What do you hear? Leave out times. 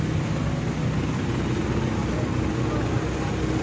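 An engine runs steadily, a continuous low drone, under the voices of a crowd milling about.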